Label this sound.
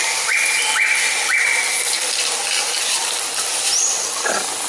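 forest ambience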